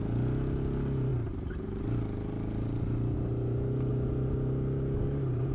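Motorcycle engine running while riding, at a steady pitch with road and wind noise, dipping briefly about one and a half seconds in as the throttle eases, then settling back; the pitch starts to climb right at the end.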